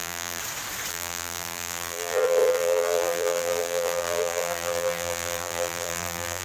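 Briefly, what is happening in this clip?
Steady rain falling on roofs and a wet lane.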